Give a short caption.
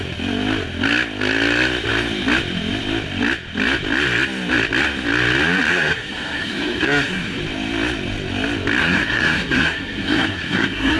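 Off-road dirt bike engine revving up and down continually as the rider works the throttle and shifts on tight single-track, close to the microphone. Frequent knocks and rattles come from the bike over the rough ground.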